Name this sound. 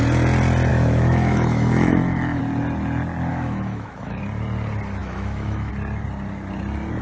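ATV engine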